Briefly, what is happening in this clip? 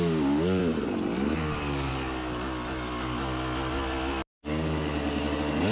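Enduro motorcycle engine revving up and down over and over as the throttle is worked.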